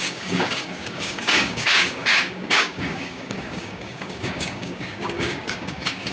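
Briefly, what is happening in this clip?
Irregular clicks, knocks and rubbing of plastic and metal parts being handled as the back cover of an HP all-in-one computer is fitted onto its chassis and pressed into place.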